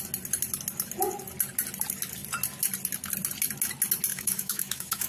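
A utensil beating raw eggs in a glass bowl: rapid clicks of metal against glass, several a second, with the liquid egg swishing.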